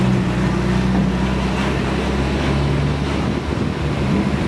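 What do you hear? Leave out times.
Heavy diesel tractor-trailer hauling a precast concrete bridge segment on a low-bed trailer, passing close by: a low engine drone over tyre and road noise.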